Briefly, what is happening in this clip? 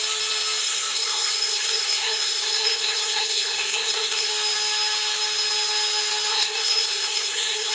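Handheld electric die grinder running at a steady high whine as its rotary burr carves wood.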